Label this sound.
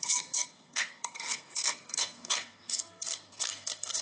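spoon scraping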